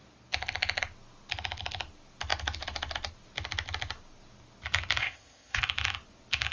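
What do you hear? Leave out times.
Typing on a Mode SixtyFive custom mechanical keyboard (stack mount with FR4 plate, plate foam and silicone base, Mode Signal switches, GMK keycaps): rapid runs of keystrokes with a distinctly muted sound, broken by short pauses.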